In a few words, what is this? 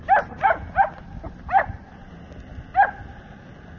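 dog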